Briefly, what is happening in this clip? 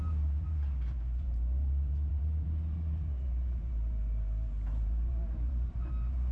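The diesel engine of a W130 wheel loader working, its pitch rising and falling several times as it is revved.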